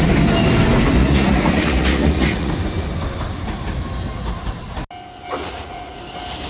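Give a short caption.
Hiroden Miyajima Line trams pulling into a station, three arrivals cut one after another. Each has a rumble that swells as the car comes in, wheels clicking over rail joints, and a whine that falls in pitch as the car slows.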